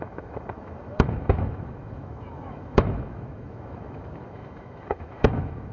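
Aerial firework shells bursting: five sharp booms, the loudest about one, three and five and a half seconds in, each trailing off in an echo, with smaller pops and crackles between them.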